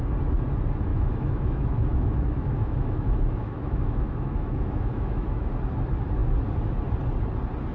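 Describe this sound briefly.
Car driving at a steady pace: a constant low rumble of road and engine noise with no change throughout.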